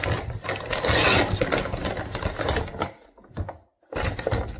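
Parcel packaging rustling and crinkling as it is opened by hand, most heavily in the first three seconds, then a few shorter rustles.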